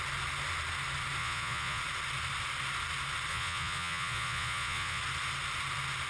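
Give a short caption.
Steady wind rush over a tail-mounted GoPro in its housing, with the Pipistrel Virus ultralight's engine droning low underneath, as the plane comes in low and lands on grass.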